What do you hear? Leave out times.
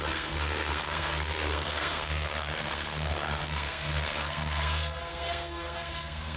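SAB Goblin 570 Sports electric RC helicopter, its rotor blades and electric motor running.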